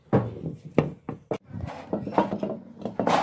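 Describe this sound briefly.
Irregular knocks and clinks as a cast-iron sewing machine head is handled and set on its base, with cloth rubbing over its lacquered body.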